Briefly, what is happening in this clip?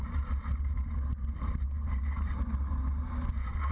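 Mountain bike ridden fast along a muddy, stony track, heard through a GoPro HD 960's microphone: a steady low rumble of wind buffeting and tyre and frame rattle, with no let-up.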